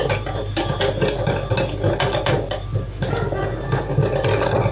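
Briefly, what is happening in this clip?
Wire whisk stirring chopped dark chocolate into hot cream in a ceramic bowl, its wires clicking and scraping quickly and unevenly against the bowl as the chocolate melts.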